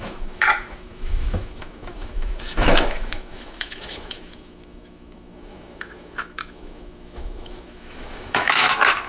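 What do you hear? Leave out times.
Scattered clinks and knocks of a metal spoon against glass, a jar of minced garlic and a glass mixing bowl being handled.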